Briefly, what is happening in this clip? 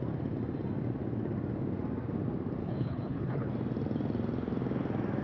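Steady traffic noise from riding a motorbike through dense city traffic: motorbike engines and road noise, fairly loud throughout.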